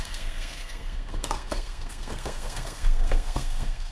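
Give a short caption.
Clear plastic shrink wrap being torn and crinkled off a cardboard trading-card box, with irregular sharp crackles and rustling.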